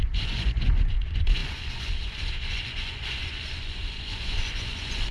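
Motorcycle riding at speed: wind buffeting the onboard microphone over a low engine rumble. The noise drops sharply near the end.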